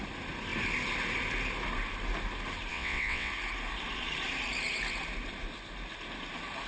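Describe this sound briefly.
Go-karts running on an indoor track, heard from a camera on the driver's helmet.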